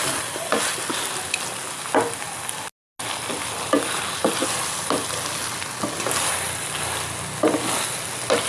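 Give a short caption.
Wooden spatula stirring fried tofu cubes in cream in a non-stick pan over a steady sizzle, with irregular scrapes and knocks of the spatula against the pan.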